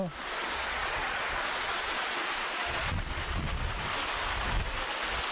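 Water of a small waterfall pouring over a concrete weir and rushing across a shallow apron, a loud steady hiss, with feet splashing as people wade barefoot through it. Wind buffets the microphone in low rumbling gusts about two and a half to three and a half seconds in.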